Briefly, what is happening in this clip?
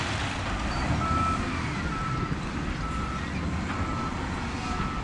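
Wheel loader diesel engines running under load as the loaders push dirt and rock.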